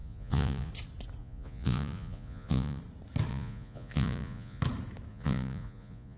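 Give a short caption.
A basketball being dribbled on a hard outdoor court.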